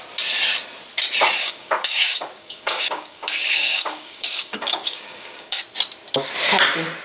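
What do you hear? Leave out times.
A wooden spoon scrapes thick porridge out of a pot and stirs it in a stainless steel bowl, with scraping and clinking against the metal.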